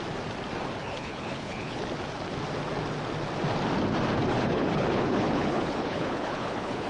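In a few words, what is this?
surf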